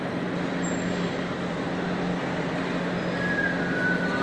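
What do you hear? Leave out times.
Schindler glass passenger lift travelling down between car-park levels: a steady hum with a constant low tone under general background noise.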